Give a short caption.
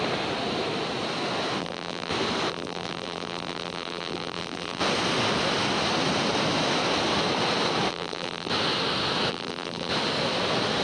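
Ocean surf: small waves breaking and washing up the sand in a steady, continuous wash.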